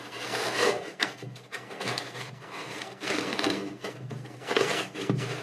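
Crackly rustling and rubbing as a hand stuffs a beige packing insert into an Adidas Eastrail GTX trail shoe, the insert scraping against the shoe's fabric lining.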